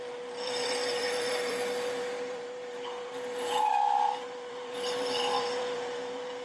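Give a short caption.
Wood lathe running with a steady hum while a skew chisel takes light cuts on a thin spinning spindle.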